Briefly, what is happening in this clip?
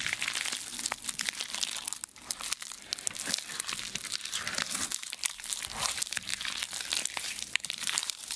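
Reformed gym chalk being crushed by hand: a continuous run of crisp, crackling crunches with brief pauses.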